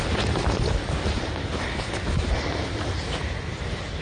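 Footsteps of a hiker walking on short dry grass, a few steps in the first second and then quieter.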